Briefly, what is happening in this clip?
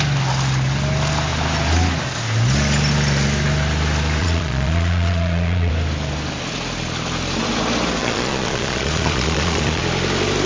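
Off-road 4x4 truck engine running under load at low revs as it crawls through mud.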